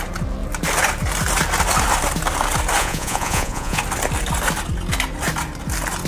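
Aluminium foil crinkling and crumpling in irregular bursts as it is wrapped and pressed around a motorcycle exhaust pipe.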